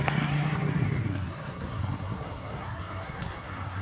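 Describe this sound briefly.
Diesel-electric locomotive hauling a passenger train.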